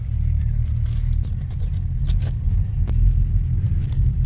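Steady low rumble, with scattered light clicks and rustles from a woven bamboo basket of grapes being handled.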